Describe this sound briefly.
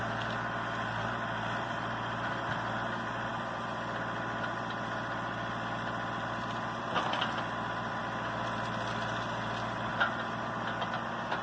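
Caterpillar 416E backhoe loader's diesel engine running steadily while the backhoe arm works in brush, with a few sharp cracks of wood breaking.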